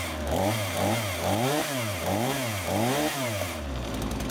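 Titan petrol chainsaw's two-stroke engine revved up and down in quick blips, about twice a second, then dropping back to idle near the end. The engine has just been started cold and is being revved to warm it up.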